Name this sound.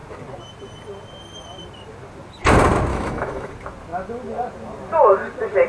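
door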